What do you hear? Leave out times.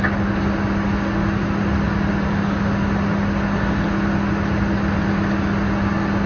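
A steady low hum over a faint hiss, unchanging throughout.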